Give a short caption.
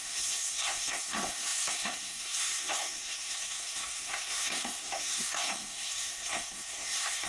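Chopped onion sautéing in hot oil in a frying pan: a steady sizzle with frequent clicks and scrapes of a spoon stirring it against the pan.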